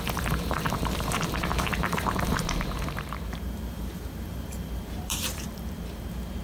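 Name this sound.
boiling stew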